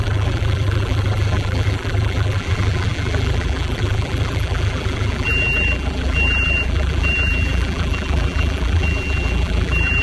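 Merlo telehandler's diesel engine running steadily as its boom lifts a load. About five and a half seconds in its warning beeper starts, a steady high beep repeating about once a second.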